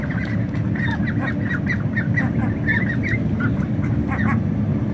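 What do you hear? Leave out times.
A flock of domestic ducks quacking.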